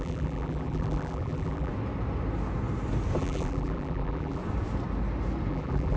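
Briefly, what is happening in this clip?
Steady road and engine noise of a car driving at speed, heard from inside the cabin, mostly a low even hum.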